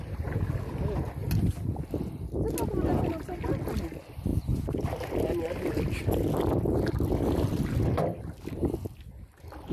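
Wind buffeting an outdoor camera microphone, a steady low rumble, with a few sharp clicks.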